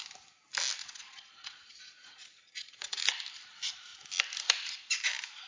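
Plastic bumper cover and its plastic fins creaking and crackling under the hands as they are pressed and bent over, with irregular sharp snaps and clicks.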